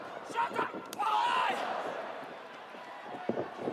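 Pro-wrestling arena ambience with a sharp smack about a second in, followed at once by a loud yell; a few dull thuds come near the end.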